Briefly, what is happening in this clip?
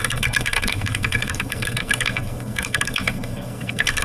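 Fast typing on a KBDfans Tofu 60 custom mechanical keyboard with linear NovelKeys Silk Red switches on a brass plate, in runs of keystrokes broken by brief pauses. The board is tray-mounted, so each keystroke makes the case ping, which the builder puts down to the mounting points touching the bottom of the case.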